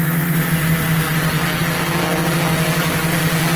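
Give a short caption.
Multirotor drone's motors and propellers humming steadily in flight.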